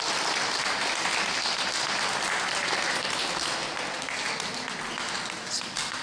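Audience applauding, a crowd of hand claps that thins out and fades away toward the end.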